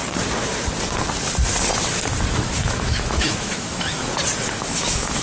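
Snow crunching and scraping as a snow shovel is pushed through deep fresh snow and boots tread in it: soft, irregular crunches with a low rumble underneath.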